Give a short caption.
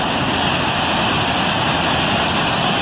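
Loud, steady rush of a waterfall and broad whitewater rapids, water pouring over rock ledges without a break.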